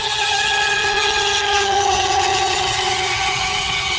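Hosim electric RC speedboat on a 3S battery running at full throttle some way off, its motor a steady high-pitched whine that drops slightly in pitch about halfway through.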